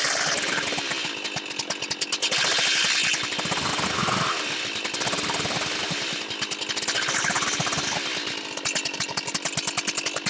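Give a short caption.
Petrol chainsaw running throughout, revving up and dropping back in repeated surges as the bar tip cuts letters into a wooden slab.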